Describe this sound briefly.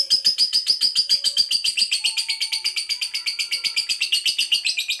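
Fischer's lovebird giving a long unbroken chattering trill ('ngekek panjang').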